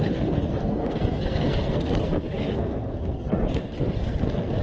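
Wind rushing over an action camera's microphone as a mountain bike descends a dry dirt trail at speed, with tyre noise and a few short knocks from the bike over rough ground.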